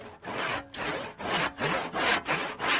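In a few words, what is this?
hand saw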